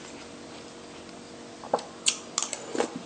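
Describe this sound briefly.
A metal spoon scraping and clicking against a halved watermelon as the flesh is scooped out and eaten.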